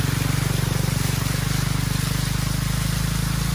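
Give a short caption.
An engine running steadily, its low hum under a noisy hiss.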